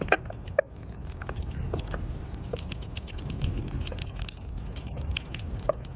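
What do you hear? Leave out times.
Sugar glider eating an egg-filled female silkworm moth, close up: a steady, irregular run of small chewing clicks and mouth smacks.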